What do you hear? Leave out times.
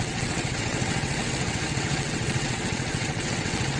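Log band saw running steadily as its blade rips lengthwise through a teak log: a constant machine hum with the hiss of the blade in the wood, no breaks or changes.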